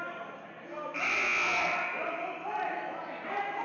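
Voices talking and calling out in a large, echoing gymnasium during a basketball game, with a loud, high-pitched burst lasting under a second a little over a second in.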